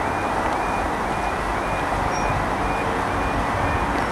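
Level crossing warning alarm sounding a two-tone warble, alternating between two high notes about twice a second, over a steady background rush of noise. The alarm signals that a train is approaching and the barriers are about to come down.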